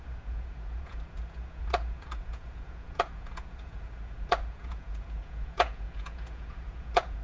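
Daisy PowerLine 901 multi-pump air rifle being pumped: five sharp clacks of the forearm pump lever, evenly spaced about a second and a third apart, with lighter clicks between them.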